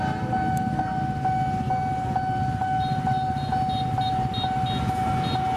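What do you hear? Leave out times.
A railroad level-crossing warning signal sounds one steady high tone over a continuous low rumble.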